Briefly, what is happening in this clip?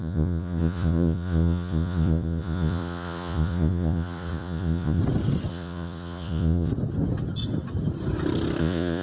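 Self-loader truck driving along a town road, heard from its load deck: engine and road noise mixed with wind buffeting the microphone, steady throughout with no clear change.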